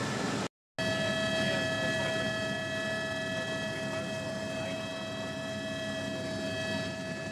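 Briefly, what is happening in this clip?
Helicopter in flight heard from inside the cabin: steady engine and rotor noise with high, steady whining tones.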